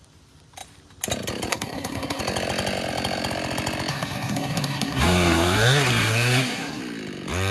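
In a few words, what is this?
chainsaw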